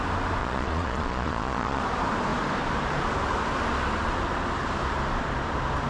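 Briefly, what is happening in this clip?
Steady traffic on a busy city road, with vehicles passing continuously.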